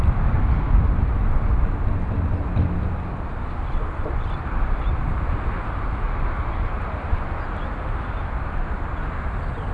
大佳河濱公園, Taipei City - walking in the Park
walking in the Park, Traffic Sound, Sound from highway, Holiday, Sunny mild weather, Birds singing, Binaural recordings, Zoom H4n+ Soundman OKM II